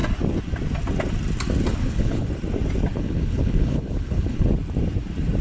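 Scattered light metallic clicks and knocks from hand work on a car horn mounting behind the front panel, over a steady loud low rumble.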